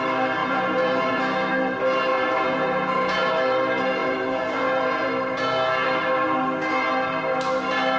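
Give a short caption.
Church bells of Bern's Heiliggeistkirche ringing together in a full peal, their strikes overlapping into a steady, unbroken wash of ringing tones.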